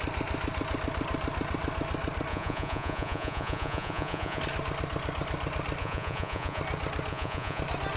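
Single-cylinder diesel engine of a walking tractor (two-wheel hand tractor) running steadily, with a fast, even chugging of about nine beats a second.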